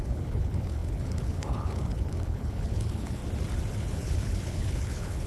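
Campfire crackling under a steady rush of wind rumbling on the microphone, with a sharper pop about one and a half seconds in.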